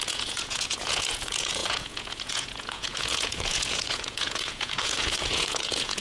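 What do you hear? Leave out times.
Baking paper crinkling and rustling in irregular bursts as it is lifted and rolled around a sheet of raw minced beef.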